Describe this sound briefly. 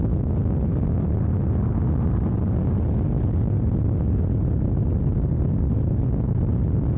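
Loud, steady rush of wind buffeting the microphone, mixed with road and tyre noise, from a car moving at freeway speed.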